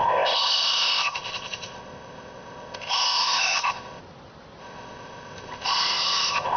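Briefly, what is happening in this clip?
Goat bleating repeatedly.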